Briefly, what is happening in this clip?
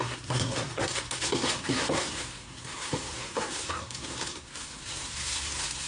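Clear plastic packaging bag crinkling and rustling as it is handled and an item is pulled out of it.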